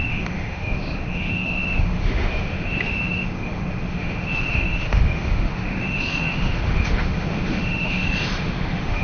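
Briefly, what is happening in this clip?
Night-time insect calls.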